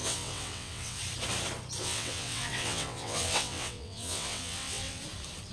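Rustling and scraping of damp, sprouting seed paddy being scooped by hand and pushed into a woven plastic sack, with a few short rustles. Chickens cluck faintly.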